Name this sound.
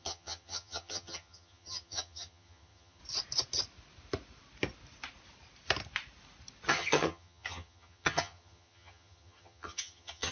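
brush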